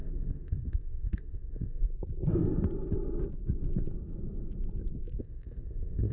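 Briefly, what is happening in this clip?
Underwater sound picked up by a camera in its waterproof housing: a dense, muffled low rumble of water movement with bubbling and scattered clicks and knocks as a speared barracuda is handled on the spear shaft.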